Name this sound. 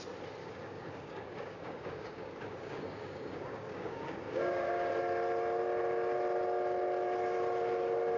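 steam locomotive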